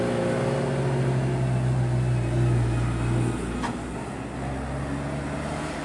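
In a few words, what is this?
bus engine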